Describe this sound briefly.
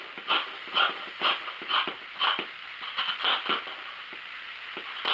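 Large fabric scissors cutting through fabric.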